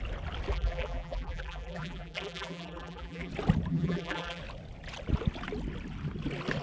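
Sea kayak on open ocean swell: water sloshing and splashing irregularly against the hull, over a steady low rumble of wind on the microphone.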